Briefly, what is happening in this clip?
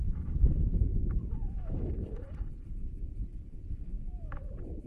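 Wind buffeting the microphone as a steady low rumble, with people talking now and then over it.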